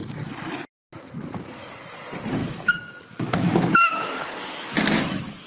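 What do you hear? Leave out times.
A BMX bike riding on steel skatepark ramps: the tyres rumble as they roll over the metal, with several short high squeaks and a few sharp knocks as the bike lands and turns.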